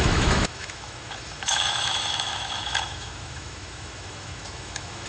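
Small clicks and taps of a hard plastic toy car being handled, with one sharper click about one and a half seconds in that rings briefly. A louder sound at the start cuts off suddenly within the first second.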